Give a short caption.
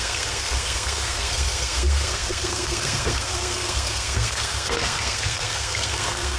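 Breaded tempeh slices sizzling steadily as they fry in hot oil in a nonstick frying pan, with occasional sharp clicks of tongs against the pan as the pieces are turned and lifted out.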